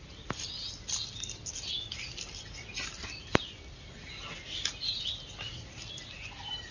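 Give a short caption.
A hand mixing cut green jujube pieces with spices, herbs and dried chillies on a banana leaf: soft, irregular clicks and crackles of fruit and leaves being pressed and tossed together.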